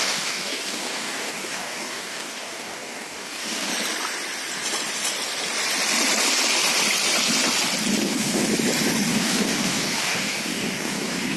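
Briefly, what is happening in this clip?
Small waves lapping and washing in shallow sea water, swelling into louder surges now and then, with some wind noise on the microphone.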